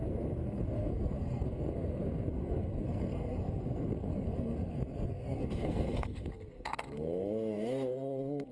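KTM 300 two-stroke dirt bike riding fast, heard from a helmet camera as a dense rumble of engine and wind buffeting on the microphone. After a cut about six seconds in, a two-stroke dirt bike engine revs up with a rising pitch and then holds steady as it passes close by.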